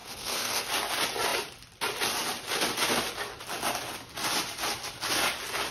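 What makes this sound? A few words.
plastic wrap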